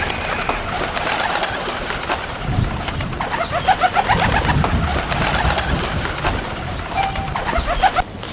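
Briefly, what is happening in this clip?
Many birds calling at once, pigeons cooing among them.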